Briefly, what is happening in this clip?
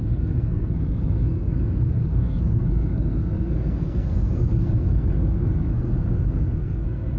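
Steady low road and engine rumble of a car driving in city traffic, heard from inside the cabin.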